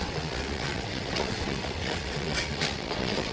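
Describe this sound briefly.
Freight train wagons rolling past close by: a steady loud rumble with the wheels clattering rhythmically over the rail joints.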